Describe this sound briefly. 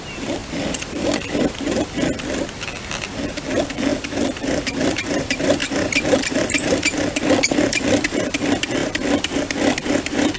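Wooden bow drill spinning a spindle in a fireboard.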